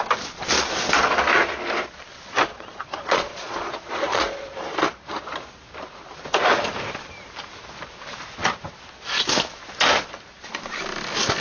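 Fury Gravity hard-shell camp table case being unpacked and set up: plastic latches clicking, the shell halves knocking, and the folding metal frame clacking and rattling as it is unfolded and set down on gravel, with irregular clicks, knocks and short scraping sounds.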